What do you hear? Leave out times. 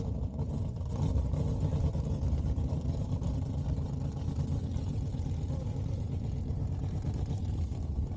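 Mud bog vehicle's engine running hard and steady as its big tyres work through deep mud, with a continuous low engine drone.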